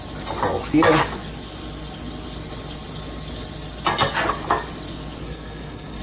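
Wet squelching as gloved fingers push minced garlic into slits cut in a raw pork shoulder, about half a second in. A few quick scrapes of a small spoon in a jar of garlic come a little after the middle, over a steady low hiss.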